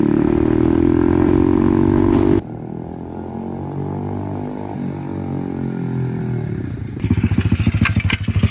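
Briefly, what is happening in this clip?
A 125cc pit bike's single-cylinder engine running under way, its pitch climbing and falling several times as it revs up and eases off, with its clogged carburettor jets freshly cleared.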